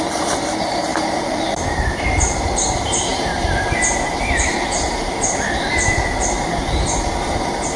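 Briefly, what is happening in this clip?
Woodland ambience: small birds calling.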